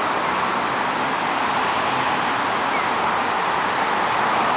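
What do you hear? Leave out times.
Steady rush of road traffic that swells and fades as vehicles pass.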